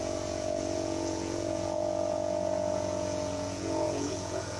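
Gas pressure washer engine running at low throttle with a steady drone, while a DeWalt rotating surface cleaner sprays onto a wet wooden deck with a steady hiss. The drone swells slightly for about a second, two seconds in.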